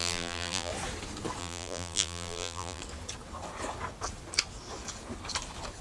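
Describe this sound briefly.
Two people eating fried rice and egg curry with their hands: close-up chewing, with many short, sharp mouth clicks and smacks and a few louder ones.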